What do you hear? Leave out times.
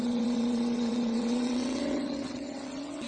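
Turbocharged pickup truck's engine held at high, steady revs during a smoky tyre burnout.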